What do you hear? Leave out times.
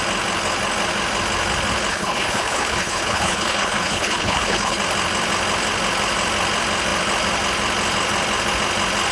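Lifted Ford Excursion's engine idling steadily.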